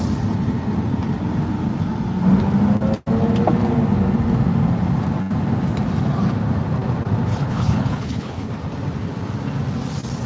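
Car cabin noise while driving slowly: a steady low engine and road hum heard from inside the car. The sound cuts out for an instant about three seconds in.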